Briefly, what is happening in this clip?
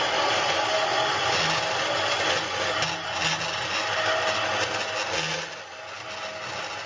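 Bandsaw blade grinding against a crushed stainless steel Yeti bottle: a loud, steady rasp with thin high ringing tones in it. The buckled bottle will not let the blade cut through.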